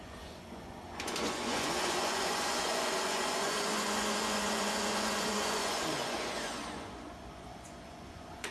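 Countertop blender running for about five seconds, blending a shake, then winding down and fading out. A sharp click comes just before it starts and another near the end.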